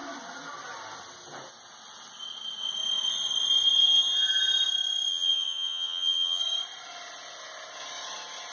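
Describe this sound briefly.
Voortman V630-1250 CNC beam drill boring into a steel beam.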